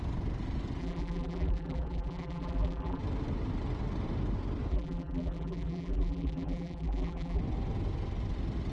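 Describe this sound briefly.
Kawasaki KLR 650's single-cylinder four-stroke engine running as the bike is ridden, under a steady, heavy rush of wind and road noise.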